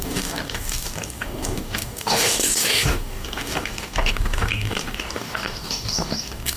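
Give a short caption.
Close-miked chewing of chicken malai tikka with rice, eaten by hand.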